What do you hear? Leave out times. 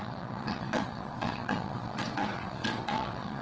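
A ladle knocking and scraping against the sides of a stainless steel saucepan as a thin liquid is stirred.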